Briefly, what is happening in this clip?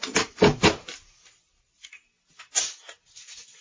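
A quick run of knocks, clicks and thumps from household objects being handled, among them a door's metal lever handle and latch being worked as the door opens.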